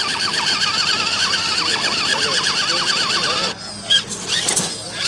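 Radio-controlled rock crawler's electric motor and drivetrain whining under load as it climbs a boulder. Its pitch wavers quickly up and down with the throttle, and it cuts off abruptly about three and a half seconds in, followed by a few light clicks.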